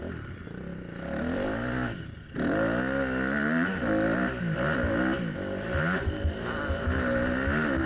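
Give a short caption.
Motocross bike engine revving hard in repeated bursts, pitch climbing and dropping as the throttle is opened and shut between corners, with sharp knocks and clatter from the bike over the ruts.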